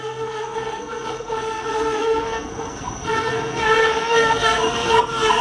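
SA133 diesel railcar pulling into the station and slowing, with a steady high-pitched squeal over its running noise. The sound grows louder as the train draws alongside and jumps up again about halfway through.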